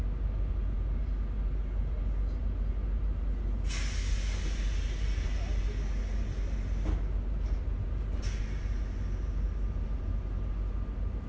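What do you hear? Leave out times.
RER commuter train running through a tunnel, heard from inside the carriage: a steady low rumble.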